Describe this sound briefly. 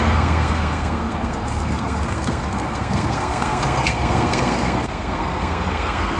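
A car engine idling steadily with a low hum.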